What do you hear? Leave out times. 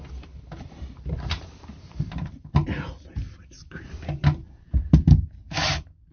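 Scattered knocks and thumps of a plywood drawer, its metal drawer slide and a cordless drill being handled on a wooden floor while the slide is refitted.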